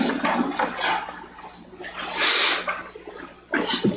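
Rustling and shuffling of people moving and settling into a pew, with a few soft knocks and one longer hiss a little past the middle.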